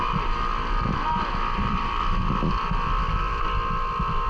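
A steady high-pitched hum with irregular wind rumble on the microphone.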